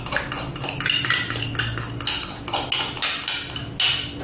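Metal fork clinking and scraping against a small bowl as mustard paste is scraped out into a glass bowl of marinade: a run of light, irregular clicks and scrapes.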